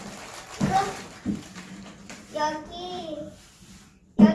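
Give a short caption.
A young child talking in short phrases, over rustling and light knocks of cardboard being handled and fitted together.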